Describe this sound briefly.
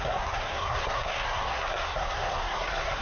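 Shallow chalk stream flowing, a steady trickling and babbling made of many small splashes.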